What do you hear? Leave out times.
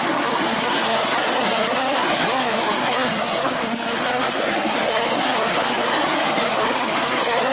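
Ocean surf washing steadily onto a sandy beach, a continuous rushing noise, with some wind on the microphone.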